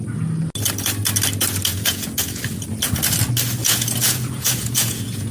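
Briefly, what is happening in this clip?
Dry bamboo leaves and twigs crackling and snapping in a dense run of sharp, irregular clicks, as someone pushes into a bamboo thicket through dry leaf litter.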